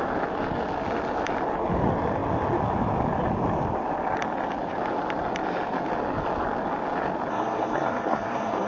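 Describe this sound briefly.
Steady rushing noise of a bicycle ride, wind on the microphone and rolling tyres.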